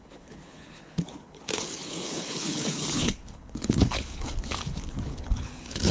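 Box cutter slicing through corrugated cardboard: a long continuous scraping cut about one and a half seconds in, then short cuts, crackling and knocks as the cardboard is worked.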